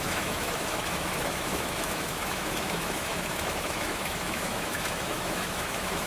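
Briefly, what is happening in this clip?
Steady rain falling on a roof: an even hiss of many small drops that neither builds nor eases.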